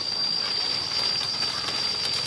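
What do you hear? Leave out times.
Leaves and branches of a soursop tree rustling as a person climbs and works among them, with several sharp clicks.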